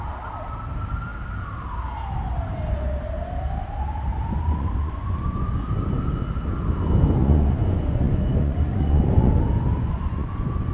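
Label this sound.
siren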